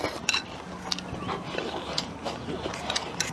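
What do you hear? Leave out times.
Close-up eating sounds: chewing and biting of stir-fried dried shrimp and rice, with frequent sharp clicks of chopsticks against a ceramic rice bowl.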